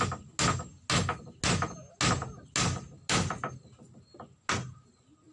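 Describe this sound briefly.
Repeated sharp blows of a hand tool, like hammering: four quick strikes, a short pause.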